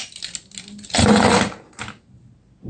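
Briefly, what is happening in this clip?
Silicone fidget toys being picked up and shuffled against each other by hand.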